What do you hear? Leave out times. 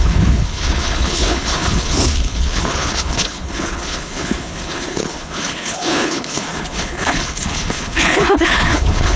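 Plastic sled sliding down a snowy slope, with wind rumbling on the microphone and the hiss of snow under the sled. Short voice calls come through now and then.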